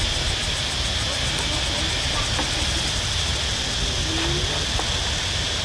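Steady high-pitched drone of insects, crickets or cicadas, over a low rumble, with a few faint short chirps.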